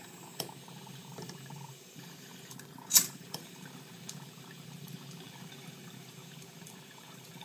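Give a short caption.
Water bubbling through a glass bong's double honeycomb percolators as smoke is pulled through, a faint low gurgle. Two sharp clicks.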